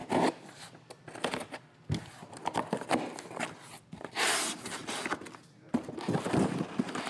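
Cardboard case of shrink-wrapped trading-card boxes being unpacked by hand: cardboard rustling and scraping, with knocks as the boxes are slid out and set down on the padded table. A longer scrape of cardboard comes about four seconds in.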